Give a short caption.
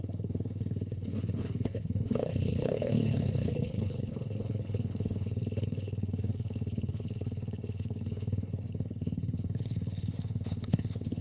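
Kawasaki KLX150 dirt bike's single-cylinder four-stroke engine idling steadily, close to the microphone.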